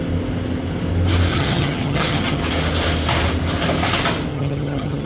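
A few light knocks and rustles from paper plates being taken down from a kitchen cabinet, over a low steady hum.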